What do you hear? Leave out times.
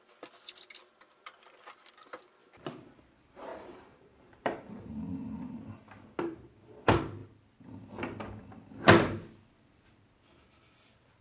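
Bench test instruments being handled and set down.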